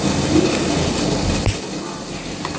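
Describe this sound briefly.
Fresh lychee being peeled by hand.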